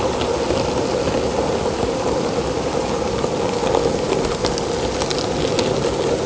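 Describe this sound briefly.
Model Class 08 shunter running along the layout's track, heard from a camera riding on the train: a steady motor-and-wheel hum.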